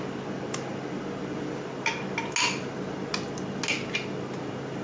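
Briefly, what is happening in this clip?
Spoon scooping vegan mayonnaise out of a jar into a glass mixing bowl: scattered light clicks and scrapes.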